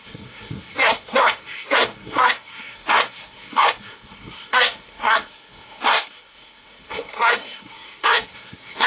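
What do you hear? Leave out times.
Small terrier-type dogs barking again and again at a coiled garter snake.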